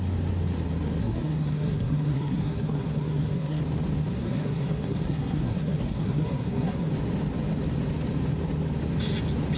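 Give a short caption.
Engine and road noise inside a moving car's cabin, a steady low drone.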